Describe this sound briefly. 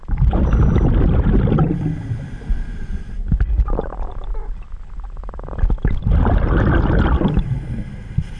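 Scuba diver breathing through a regulator underwater.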